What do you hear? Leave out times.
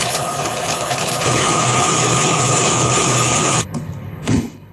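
A kitchen stand mixer running steadily with a low hum and a motor whine while it beats batter.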